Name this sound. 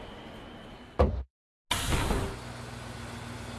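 transit doors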